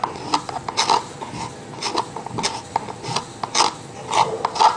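Light, irregular plastic clicks and scrapes as wet hydrophobic sand is tipped out of a plastic container into a small plastic funnel, with a few sharper taps near the end.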